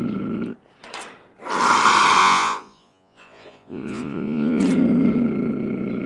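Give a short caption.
Mountain lion growling.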